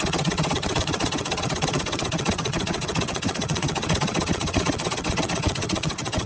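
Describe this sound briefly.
Antique treadle sewing machine stitching embroidery, a quiet, rapid, even clatter of the needle running steadily.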